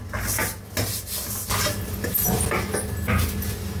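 Hands mixing and kneading flour dough in a stainless steel bowl: soft, irregular rubbing and scraping, over a steady low hum.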